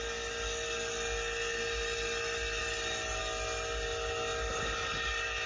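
Refrigerant vacuum pump running steadily, a constant hum with a low rumble as it evacuates the car's air-conditioning system.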